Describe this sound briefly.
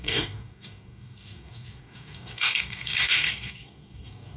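Crisp deep-fried nimki (namak para) pieces dropped by hand into a glass bowl, clattering.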